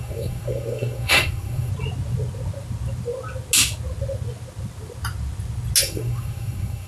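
Three short, sharp clicks, roughly two and a half seconds apart, the middle one loudest, over a faint low hum.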